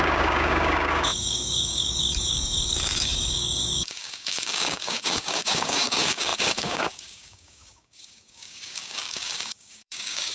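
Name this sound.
toy motor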